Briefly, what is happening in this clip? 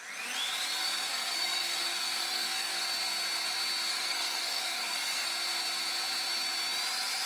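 Makita CL282FD 18V cordless stick vacuum with a brushless motor, switched on and running with a steady high whine.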